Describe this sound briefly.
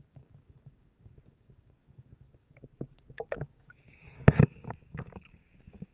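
Muffled low underwater rumble on an action-camera microphone.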